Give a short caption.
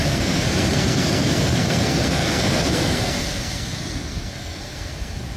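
Surf breaking and washing up a sandy beach.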